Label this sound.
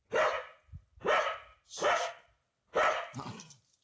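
dog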